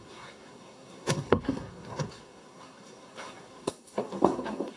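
Several scattered knocks and clatters of objects being handled on a workbench, with quiet rustling between; the sharpest knock is about one and a half seconds in.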